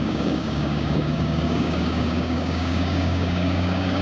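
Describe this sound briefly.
Diesel engine of a long-nose prime mover hauling a road train, running with a steady low drone as the truck drives up the road, with a hiss of road and wind noise over it.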